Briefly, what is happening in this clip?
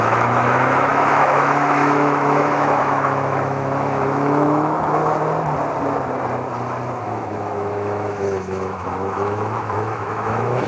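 Car engine revving hard, its pitch rising and falling as the car is held in slides on loose dirt, with a steady noise of the tyres skidding through the dirt.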